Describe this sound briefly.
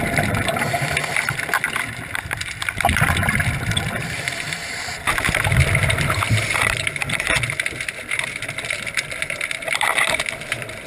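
Scuba diver breathing underwater through a regulator, heard through the camera housing.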